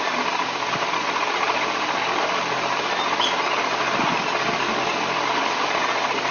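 Steady background hiss with a few faint humming tones, even throughout.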